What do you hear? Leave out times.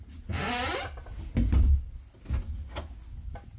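A wooden interior door in a travel trailer being handled and swung open.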